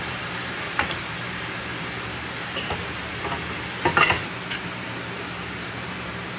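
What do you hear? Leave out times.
A steady low hum with a few light clicks and clinks.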